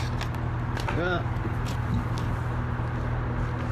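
A few sharp snaps of a tarot deck being shuffled in the hands in the first second, then only a steady low background hum.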